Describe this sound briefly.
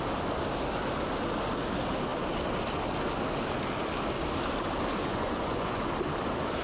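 Mountain stream water rushing steadily.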